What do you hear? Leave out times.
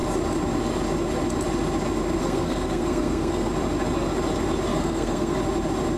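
Steady cabin rumble of an airliner taxiing after landing: engine and airflow noise heard through the fuselage, unchanging in level, with a thin steady high whine.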